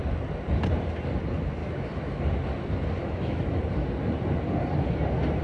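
Subway train running at speed, heard from inside the car: a steady low rumble of wheels on the track, with a single click about half a second in.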